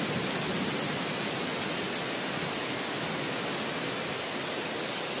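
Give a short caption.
Heavy rain falling steadily, a dense even hiss.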